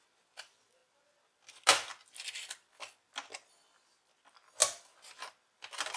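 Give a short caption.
Plastic snap clips of a Lenovo V110 laptop's case popping loose as the case is pried apart by hand: many sharp, irregular clicks and cracks, often in quick clusters, with short pauses between them.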